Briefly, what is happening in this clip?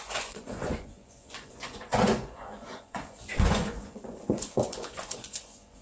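Crinkling and rustling of snack boxes and a drink-powder packet being handled and emptied, with a few sharp knocks of things set down on a stainless steel counter.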